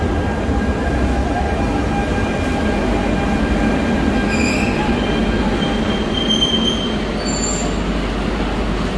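Barcelona Metro 2000/3000-series train running into an underground station platform, with a steady rumble of wheels on rail. Short high squeals come from the wheels and brakes about halfway through and again near the end as it slows.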